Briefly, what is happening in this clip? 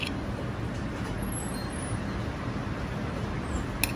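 A few sharp clicks and taps of a metal spatula against a plate and a plastic cutting board.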